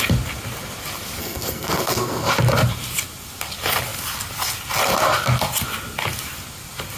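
Plastic binder pages and sleeved cards being handled and turned: a few short crinkles and rustles with quiet gaps between.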